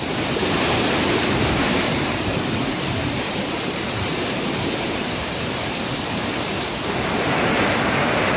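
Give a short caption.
Waterfall and rapids: white water crashing over rock cascades and boulders in a steady, loud rush of water noise.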